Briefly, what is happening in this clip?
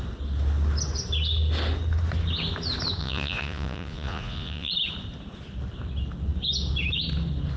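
Red-eyed vireo singing.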